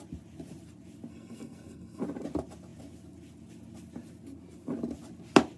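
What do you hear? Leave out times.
Wooden spatula stirring and scraping a thick, crumbly mix of milk powder and shredded carrot in a nonstick frying pan, with frequent light taps of the spatula against the pan over a steady low hum.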